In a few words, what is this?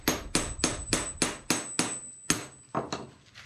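hammer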